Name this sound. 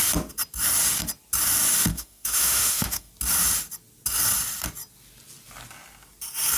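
kinetic sand cutting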